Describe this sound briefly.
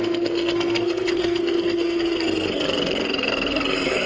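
Motor of an old electric snowblower running steadily with a whine as it churns through snow.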